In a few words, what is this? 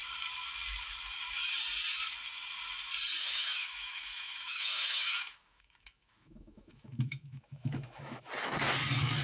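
toy motor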